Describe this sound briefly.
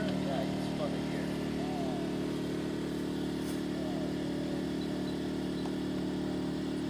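A small engine running steadily at an unchanging pitch.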